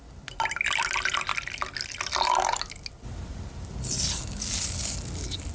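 Milk poured into a glass bowl of beaten eggs, splashing and trickling for about two seconds. Then a softer, higher hiss as a teaspoon of sugar is sprinkled in.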